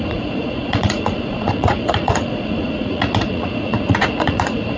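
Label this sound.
remote control buttons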